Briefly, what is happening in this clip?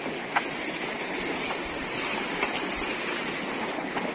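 Fast, muddy, rain-swollen stream rushing steadily, a continuous hiss of flowing water.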